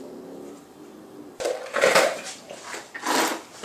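Clattering rattle of small metal valve-cover nuts being handled in a plastic tub, several bursts starting about one and a half seconds in.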